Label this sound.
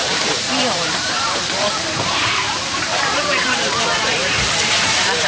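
barbecue grill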